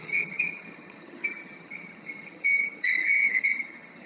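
A small bird chirping: short, high notes, a few scattered at first and then a quick cluster of chirps in the second half.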